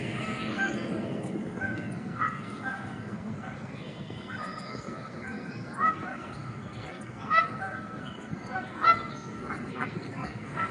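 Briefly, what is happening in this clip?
Birds calling: a run of short, repeated honk-like calls.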